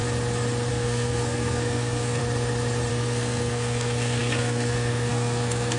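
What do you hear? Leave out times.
Water splashing and pouring as a Dolphin robotic pool cleaner breaks the surface at the pool's waterline.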